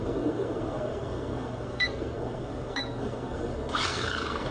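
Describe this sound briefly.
Syma X5C-1 drone transmitter beeping as its buttons are pressed: three short beeps.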